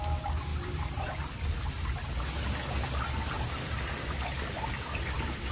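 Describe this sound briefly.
Water from a reservoir outflow trickling and running steadily into a river pool, faint and even.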